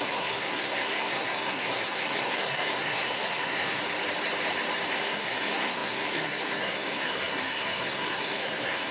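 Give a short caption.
Metal lathe turning a PTFE (Teflon) cylinder while the cutting tool takes a pass.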